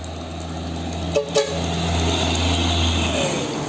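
Loaded dump truck driving past close by, its diesel engine and tyres building to their loudest as it goes by, with two short horn toots about one and a half seconds in.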